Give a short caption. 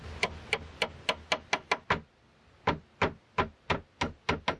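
Hammer driving wooden pegs into a wooden door latch.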